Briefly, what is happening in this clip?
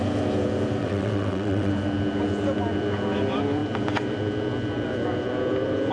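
A pack of dwarf race cars' motorcycle engines running together as the cars circle the dirt oval in formation, the pitches of the many engines rising and falling against one another.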